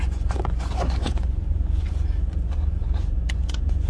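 Car engine idling, heard from inside the cabin as a steady low rumble, with a few faint clicks and rustles near the start and again near the end.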